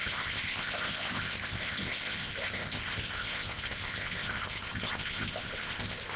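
Steady running water, an even hiss with fine crackle, over a low steady hum.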